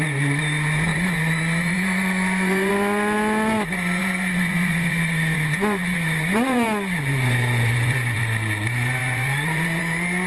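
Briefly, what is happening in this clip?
Historic Formula 3 racing car's engine, heard onboard at racing speed: the pitch climbs under full throttle and drops back in steps at each upshift, with quick throttle blips on downshifts under braking, falling pitch into slow corners.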